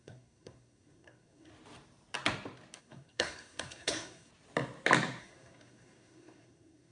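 Scissors cutting into the plastic and cardboard packaging of a toy box: a few faint clicks at first, then a run of louder snips and crackles between about two and a half and five and a half seconds in.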